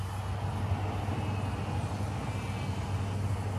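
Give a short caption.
Business jet's turbofan engines rumbling steadily as it rolls on the runway, with a faint high whine.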